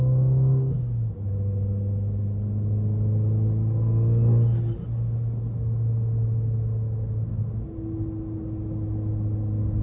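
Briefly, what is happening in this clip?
Engine and road noise inside the cabin of a 2015 Volkswagen GTI, its 2.0-litre turbocharged four-cylinder pulling up through the gears.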